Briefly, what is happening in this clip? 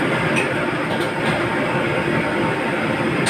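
Commercial gas wok burner running with a steady rushing noise under a wok of oil in which foil-wrapped pompano is frying, with a few faint metal clicks.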